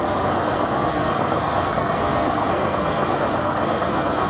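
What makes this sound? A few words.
mechanical noise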